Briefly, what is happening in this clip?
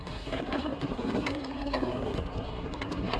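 Mountain bike riding over rocky, gravelly trail: tyres crunching over loose stone, with steady clatter and rattle from the bike over the rocks and a low rumble of wind on the microphone.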